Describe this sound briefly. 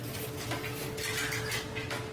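Chickens calling.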